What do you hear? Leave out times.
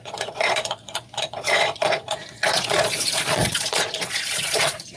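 Irregular plastic clicks and knocks as a boat's speed log paddlewheel transducer is handled in a sink of water.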